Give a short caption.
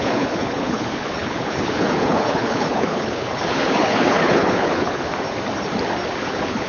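Ocean surf.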